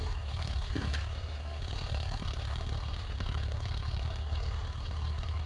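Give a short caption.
Ford 6610 tractor's four-cylinder diesel engine running with a steady drone.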